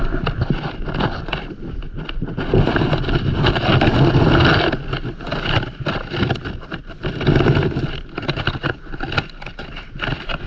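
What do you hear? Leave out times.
Rope being handled and tied off to a seaweed-covered post from a paddleboard: irregular rustling and scraping, with a few sharp knocks.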